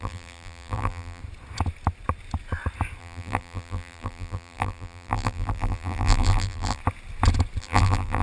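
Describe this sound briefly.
Mountain bike clattering down rock slabs and a rutted dirt trail, picked up by a body-mounted action camera: a dense run of rattles and knocks from the bike over a low rumble of vibration and wind on the microphone.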